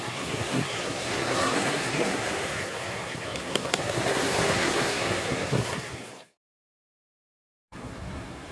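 Waves and wind on a seashore, with wind buffeting the microphone. The sound cuts off abruptly about two-thirds of the way through, leaving a moment of dead silence, then comes back as quieter beach ambience.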